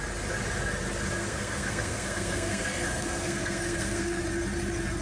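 1964 Ford Galaxie 500 convertible's engine running steadily at low speed as the car rolls slowly past.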